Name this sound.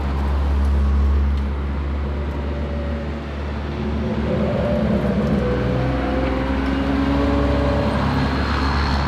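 drift car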